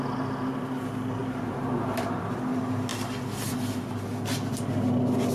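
Pages of heavy hot-pressed watercolour paper in a hand-bound journal being turned and handled, with a few light ticks and rustles and a fuller rustle about four and a half seconds in, over a steady low hum.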